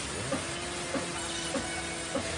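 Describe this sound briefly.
Band sawmill running while timber is fed through the blade.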